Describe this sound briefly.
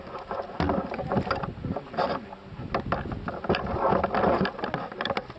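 Irregular crackling, rustling and clicking close to the microphone.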